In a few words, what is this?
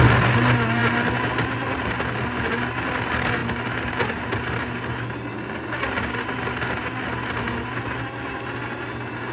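blender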